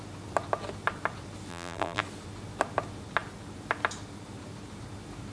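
About ten light, sharp clicks and taps of kitchen utensils and a dehydrator tray, several in quick pairs, as fruit purée is ladled out; they stop about three and a half seconds in. A faint steady low hum runs underneath.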